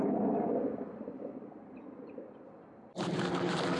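Helicopter hovering overhead: a steady rotor and engine drone that fades away over the first couple of seconds to near silence. About three seconds in, louder, closer noise starts abruptly.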